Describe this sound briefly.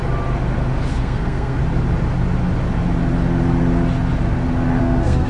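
Steady low hum of an Audi Q5 idling, heard from inside its cabin, with a few faint clicks.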